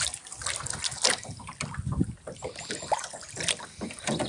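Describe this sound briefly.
Water splashing and dripping, with scattered knocks against the small boat's hull, as a fish trap is hauled up out of the lake by its rope.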